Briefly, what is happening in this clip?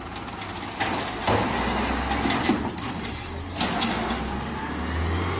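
Natural-gas Peterbilt 320 automated side-loader garbage truck at work.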